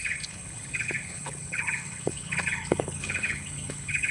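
A short chirping call of three or four quick pulses, repeating about once a second, over soft clicks and rustles of hands rubbing mud off a pulled-up rice plant's roots.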